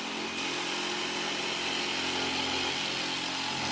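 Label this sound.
power tools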